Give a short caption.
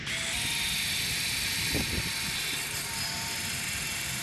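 Power drill spinning a 3000-grit sanding disc against a wetted plastic headlight lens: a steady motor whine with a scrubbing hiss.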